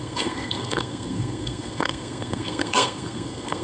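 Metal spoon spreading mayonnaise on burger buns, knocking lightly against the plate: a handful of short clicks, the loudest about three seconds in.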